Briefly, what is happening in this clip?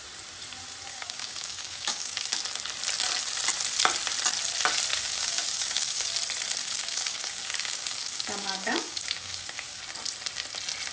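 Onions, green chillies and curry leaves sizzling in hot oil in a kadai, stirred with a spatula that clicks and scrapes against the pan.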